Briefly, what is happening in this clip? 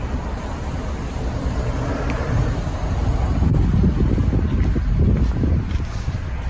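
A Mercedes-Benz C250's engine idling, heard as a low, steady rumble with wind buffeting the microphone.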